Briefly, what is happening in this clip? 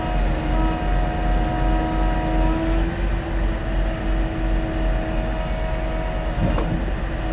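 Timber truck engine running the hydraulic pump of its truck-mounted timber crane during log unloading: a steady mechanical hum with a few held whining tones, which shift slightly as the crane moves.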